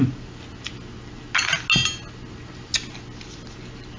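A metal fork clinking against dishes: a quick cluster of sharp, ringing clinks about halfway through, then a single sharp click near the end.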